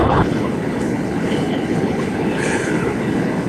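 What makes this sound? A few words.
birds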